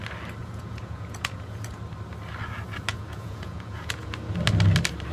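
Scattered light clicks and rustles of a clear plastic box of heat-shrink tubing and electrical wires being handled. A brief low hum-like sound about four and a half seconds in is the loudest thing heard.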